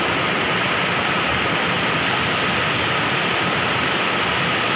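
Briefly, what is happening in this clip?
Small waterfall splashing down a rock face and cascading over boulders into a pool: a steady rush of falling water.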